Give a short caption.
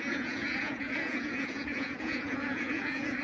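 A large flock of white domestic ducks quacking together in a dense, continuous chorus.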